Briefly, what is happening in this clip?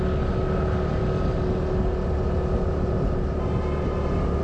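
TVS Jupiter 125 scooter's single-cylinder engine running steadily under way, with heavy wind rumble on the chest-mounted camera's microphone.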